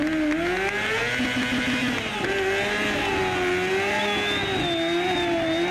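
Sport motorcycle engine revved up sharply at the start and then held at high revs, wavering, while the rear tyre spins in a smoking burnout.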